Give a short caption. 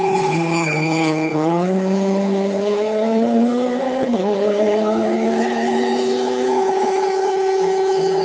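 Rally car engine revving hard, its pitch climbing and dropping repeatedly with gear changes and lifts off the throttle.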